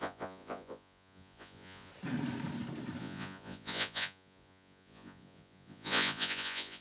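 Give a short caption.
Lego plastic bricks and pieces being handled on a tabletop: scattered clicks and knocks of plastic parts.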